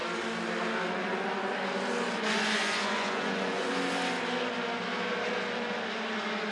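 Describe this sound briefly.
Several short-track stock cars racing laps on an asphalt oval. Their overlapping engine notes waver as the cars run through the corners and swell and fade as they come past.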